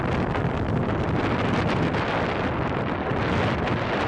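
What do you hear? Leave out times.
Strong wind buffeting the microphone: a loud, steady rushing rumble over open, choppy water.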